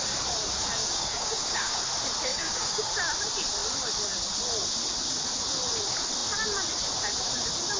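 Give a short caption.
A steady, even hiss of outdoor noise with scattered bits of chatter from people on top of it.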